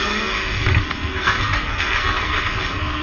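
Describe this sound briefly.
Two-stroke chainsaw idling steadily, with irregular low bumps and wind on the helmet-mounted microphone as the climber moves against the trunk.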